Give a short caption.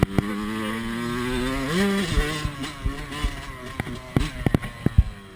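Yamaha YZ125 single-cylinder two-stroke dirt bike engine being ridden, its revs climbing and dropping several times as the throttle is worked, with many sharp knocks and clatters mixed in.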